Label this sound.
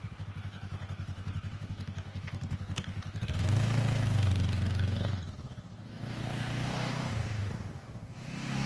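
motorcycle engine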